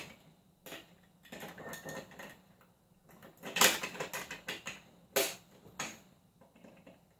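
LEGO Duplo plastic bricks and train pieces clicking and knocking together as they are handled and pressed on, in scattered light clicks, the sharpest about three and a half and five seconds in.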